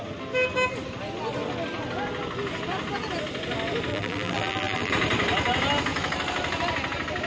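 A vehicle horn gives two short toots about half a second in, over the chatter of a crowd and street traffic. An engine running close by gets louder in the second half.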